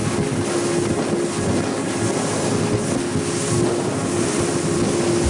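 Center-console boat running fast on open water: a steady engine drone with a held tone, under the rush of water and spray along the hull and wind on the microphone.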